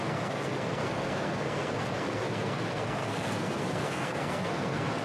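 Steady rushing of river rapids, an even wash of white water.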